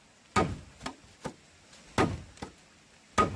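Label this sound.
chopping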